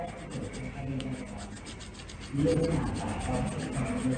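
Coloured pencil scratching on paper in quick, short back-and-forth shading strokes. Faint background voices come in about two and a half seconds in.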